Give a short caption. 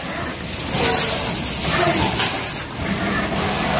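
High-speed injection moulding machine cycling a 32-cavity sauce cup mould: a steady hiss and hum with occasional sharp knocks.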